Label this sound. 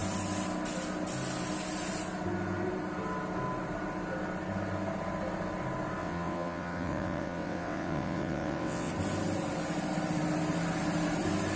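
spray gun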